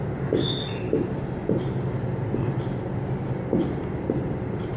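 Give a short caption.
Whiteboard marker tapping and stroking on a whiteboard as an equation is written: a series of short, faint taps and scratches.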